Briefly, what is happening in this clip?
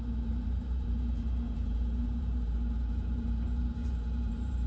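Steady low rumble and hum of a stopped steam-hauled train, heard from inside the carriage.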